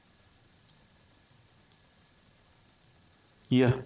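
A few faint, irregularly spaced computer mouse clicks.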